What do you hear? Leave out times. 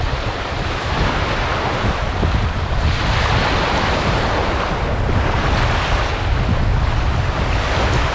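Small sea waves breaking and washing up over sand at the water's edge.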